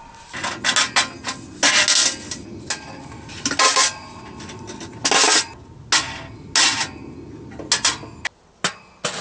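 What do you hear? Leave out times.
Sheet-metal stovepipe sections and a steel oven-pan stove clinking and clanking as they are handled, nested and fitted together, with many sharp metallic knocks throughout.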